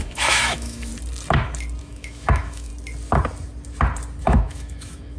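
About six sharp knocks on a hard kitchen work surface, irregularly spaced, with a brief brushing sound under half a second in, typical of food being cut or handled on a board.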